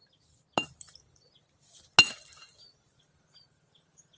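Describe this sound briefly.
A small sledgehammer strikes a large stone again and again, breaking it up. Each blow is a sharp metallic clink with a short ring.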